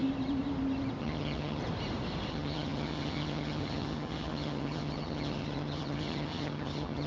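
A long, steady held note stops about a second in, leaving outdoor ambience with birds chirping.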